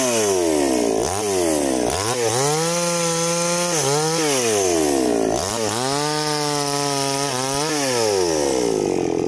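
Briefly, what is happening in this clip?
Two-stroke petrol chainsaw cutting longan wood: the engine revs up to full throttle in about five bursts as the chain bites, and drops back to idle between cuts.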